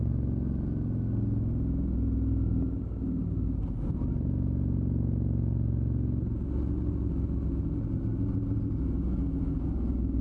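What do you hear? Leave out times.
Suzuki V-Strom 650's V-twin engine running under way on the road, its pitch rising and falling several times with throttle and gear changes.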